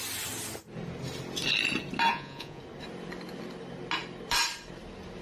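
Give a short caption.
A few sharp metal knocks and clinks as steel parts are handled.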